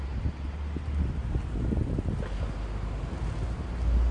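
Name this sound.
wind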